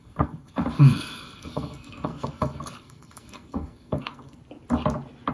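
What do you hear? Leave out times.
Close-miked chewing of food.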